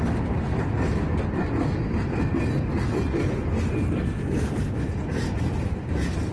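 Freight train's boxcars rolling slowly past, wheels clacking over the rail, with one boxcar making a rhythmic booming: boom, boom, boom, about twice a second.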